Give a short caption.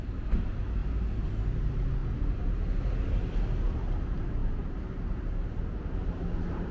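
Steady low rumble of city street traffic, with a faint engine hum and a few light clicks, and one sharp knock late on.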